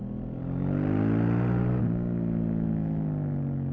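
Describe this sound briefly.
KTM 790 Duke's parallel-twin engine under way at road speed. It accelerates hard in louder bursts.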